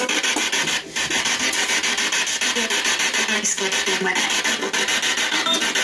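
Spirit box radio sweeping through stations: choppy static pulsing many times a second, with brief snatches of broadcast voices, played through a small external speaker. The device is picking up stray radio stations.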